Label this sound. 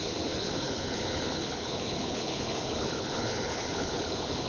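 kitchen torch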